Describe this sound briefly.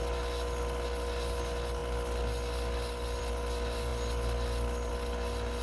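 Tefal semi-automatic espresso machine's pump running with a steady hum while pulling an espresso shot.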